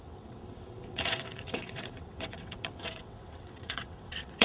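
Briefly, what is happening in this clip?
Light, irregular metallic clicks and clinks of steel needle roller bearings being set into the bore of a Spicer T-90 transmission cluster gear.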